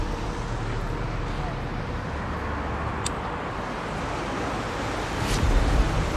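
Steady outdoor rumble and hiss of wind buffeting the microphone over distant city traffic, swelling briefly louder about five seconds in.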